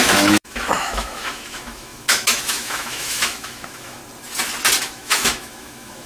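Scattered light knocks and clatters of a kitchen oven's door and metal rack being handled, half a dozen short hits over several seconds.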